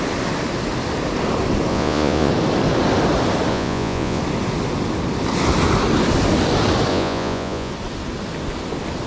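Rough sea surf breaking and washing up the beach, with wind buffeting the microphone. A bigger wave breaks louder about five and a half seconds in.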